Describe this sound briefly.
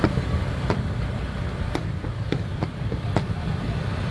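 Aerial fireworks going off.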